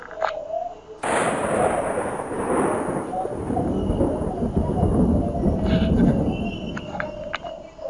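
Thunder from a nearby lightning strike: a sudden sharp crack about half a second in, then a long rolling rumble that swells deep and loud and fades away near the end.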